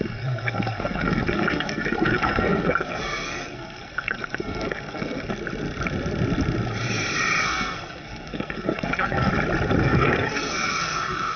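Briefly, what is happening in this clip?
Scuba diver breathing through a regulator underwater.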